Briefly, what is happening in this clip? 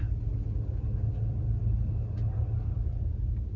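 A steady low hum, with a few faint clicks over it.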